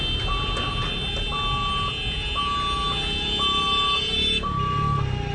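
Railway level-crossing warning hooter beeping about once a second, each beep a steady high tone, over the low rumble of motorbikes and traffic crossing the tracks.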